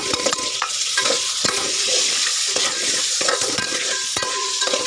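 Chicken pieces sizzling in hot oil in a metal pot while a metal spoon stirs in the spice paste. The spoon scrapes and clicks against the pot with short squeaky scrapes.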